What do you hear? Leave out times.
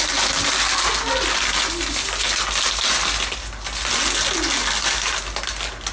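Crinkling and rustling of something being handled.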